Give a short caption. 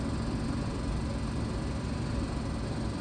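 2015 MAN Lion's City Ü (A20) bus idling at a standstill, its rear-mounted diesel engine running at a steady, even idle.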